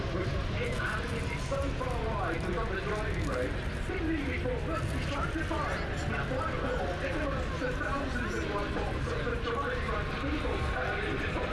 Silverstone Circuit, Towcester, UK - british motorcycle grand prix ... 2021
moto grand prix ... free practice three ... copse corner ... dpa 4060s to MixPre3 ...
England, United Kingdom